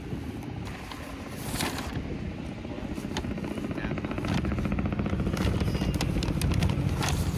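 Paper takeaway bag rustling and crinkling as it is handled, over a low outdoor rumble that swells about four and a half seconds in.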